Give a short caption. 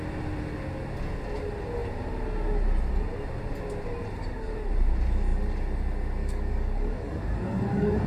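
Cabin noise of a Solaris Urbino 10.5 IV city bus under way: a low engine and drivetrain drone whose pitch rises and falls as the bus speeds up and slows. Scattered clicks and rattles from the interior fittings.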